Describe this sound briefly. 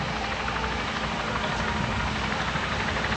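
Indistinct voices of people milling about, over a steady low rumble of outdoor background noise.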